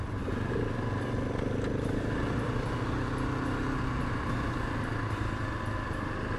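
Dirt bike engine running at a fairly steady throttle, heard on board, with wind rushing over the bike.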